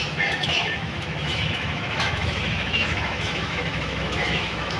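Steady low rumble of a heavy vehicle nearby, with light ticks and clinks over it.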